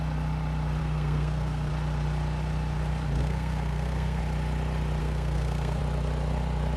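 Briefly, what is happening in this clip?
Small gasoline engine of a rear-tine garden tiller running steadily under load as its tines churn sand into clay soil.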